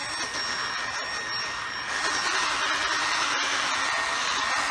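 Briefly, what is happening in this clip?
Small variable-speed polishing buffer running steadily against a motorcycle saddlebag's paint, cutting scratches out of the clear coat.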